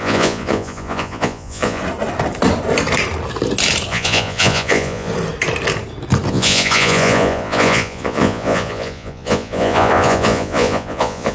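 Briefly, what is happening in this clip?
Diecast toy cars clattering together on a wooden table: metal bodies and small wheels knock, click and roll against one another in a long run of rapid clacks that swells and eases off in waves.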